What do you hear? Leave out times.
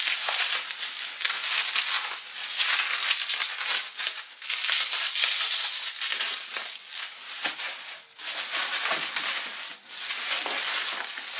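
Plastic bubble wrap crinkling and rustling loudly as it is pulled and crumpled out of a cardboard box.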